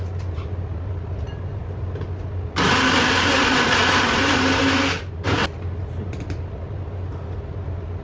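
Portable bottle blender blending orange pieces into juice: its motor whirs loudly for about two and a half seconds, stops, then gives one short pulse.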